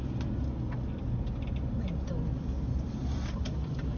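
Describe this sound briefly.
Steady low rumble of a car driving along a paved town road, engine and tyre noise.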